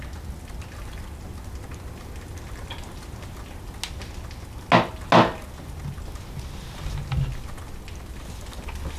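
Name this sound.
pouring liquid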